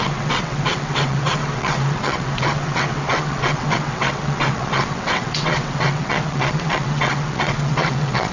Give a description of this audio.
World Listening Day, Bonaforth, Hedgehogs love, fire